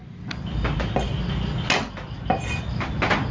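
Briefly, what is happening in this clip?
Cleaver chopping garlic on a round wooden chopping block: a few irregular sharp knocks, three loud ones and several lighter taps.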